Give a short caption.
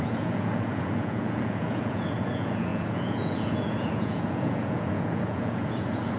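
Outdoor ambience: a steady background noise with small birds chirping in short phrases now and then.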